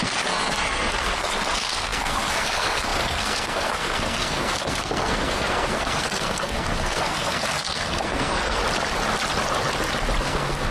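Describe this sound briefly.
Sea kayak paddle strokes splashing through choppy lake water, over a steady wash of water and wind noise.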